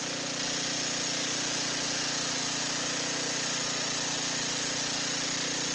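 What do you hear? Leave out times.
Riding lawn mower's engine running loud and steady at a constant speed.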